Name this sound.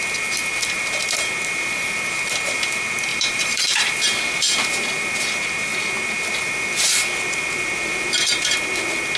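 fan connector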